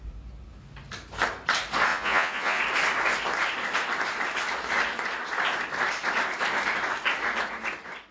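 Audience applauding: a few scattered claps about a second in swell quickly into steady, dense applause.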